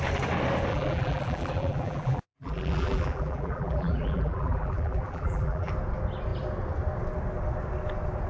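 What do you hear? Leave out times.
Outdoor ambience dominated by wind noise on the camera microphone.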